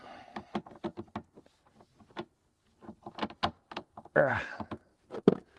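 Spring-loaded booster-cable clamp being worked onto a battery terminal: a series of sharp clicks and knocks from the clamp jaws and metal, in two clusters, with a short scuffing rustle near the end.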